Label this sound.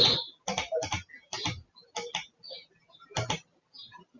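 keyboard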